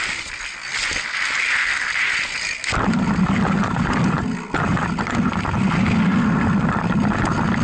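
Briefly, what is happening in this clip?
Mountain bike riding down a dirt trail: tyre and trail noise with rattling and clicking from the bike, building up from quiet as it gets going.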